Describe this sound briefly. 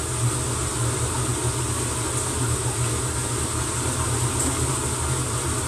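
TCL TWF75-P60 direct-drive inverter front-load washing machine running steadily at speed in its final spin, its drum and motor giving a deep, even hum.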